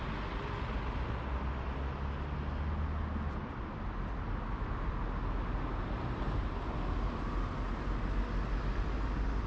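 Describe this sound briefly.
Road traffic: cars passing one after another, each swelling and fading.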